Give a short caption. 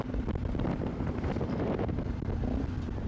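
Sinnis Terrain 125's single-cylinder engine running through a stainless Torro exhaust while the motorcycle is ridden on the road, with steady wind buffeting on the microphone.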